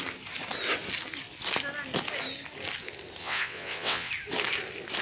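Footsteps walking on a dirt track, irregular crunching steps. A high, short, falling chirp, typical of a bird call, repeats every second or two, with faint voices underneath.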